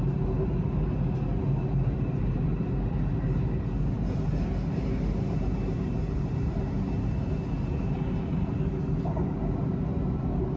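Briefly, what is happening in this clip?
Inside the car of a Siemens Inspiro metro train running at speed on an elevated track: a steady low rumble of wheels on rail with a steady mid-pitched hum. A faint high tone comes and goes.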